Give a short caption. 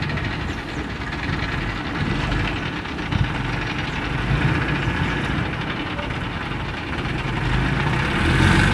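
Diesel engine of an Escorts 12-ton Hydra pick-and-carry crane running under load as it lifts concrete blocks onto a lorry, its level swelling and easing with the work.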